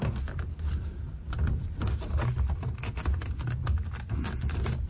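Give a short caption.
Hard plastic centre console trim of a Jeep TJ Wrangler being worked down over the shifter.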